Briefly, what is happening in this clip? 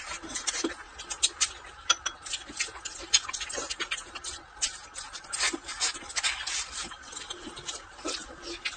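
Close-up eating sounds: chewing and mouth noises, with wooden chopsticks clicking and scraping against a ceramic rice bowl in irregular small taps.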